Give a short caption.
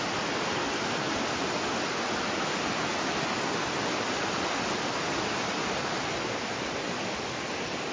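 Brown floodwater rushing through a river weir: a steady roar of churning white water. The river is running high with water released through the opened Peechi dam shutters.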